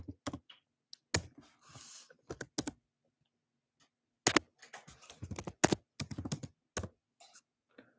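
Typing on a computer keyboard: short runs of quick keystrokes, with a pause of about a second and a half midway through.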